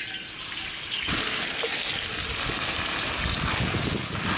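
Sliced onions dropped into hot oil in a large kadai. The oil starts sizzling suddenly just over a second in, then fries steadily and loudly.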